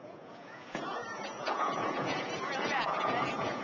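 Bowling alley background din: overlapping voices of other people talking, with a few sharp knocks and clatter, starting about a second in.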